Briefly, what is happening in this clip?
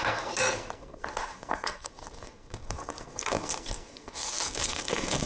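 Plastic shrink-wrap film being cut and peeled off a cardboard box.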